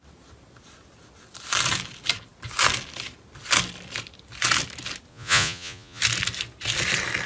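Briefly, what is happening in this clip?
Hands pressing, squeezing and kneading soft slime, giving a dense run of irregular sticky crackles and small pops.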